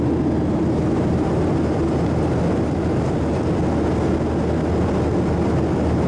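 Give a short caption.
Steady cabin noise inside a Boeing 737-800 airliner in flight: a loud, even, low drone from its CFM56-7 turbofan engines mixed with the rush of airflow.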